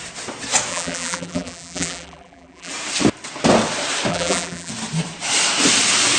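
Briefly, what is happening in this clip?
Unboxing handling noise: a cardboard box opened and a contact grill drawn out of polystyrene packing, with plastic wrap crinkling and rustling and occasional knocks and clicks of the cardboard, foam and grill.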